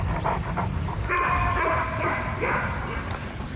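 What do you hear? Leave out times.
Cane Corso panting rapidly close to the microphone.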